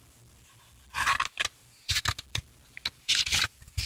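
A paper page of a picture book being turned: a run of short rustles and scrapes of paper, starting about a second in.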